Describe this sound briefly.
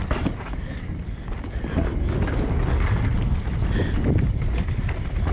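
Wind buffeting a helmet-mounted camera microphone during a fast downhill mountain bike descent, with the GT Fury downhill bike's tyres running over dirt and short knocks and rattles as it hits bumps.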